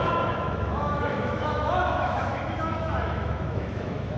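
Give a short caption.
Cricket balls knocking off bats, the artificial-turf pitch and the netting in indoor practice nets.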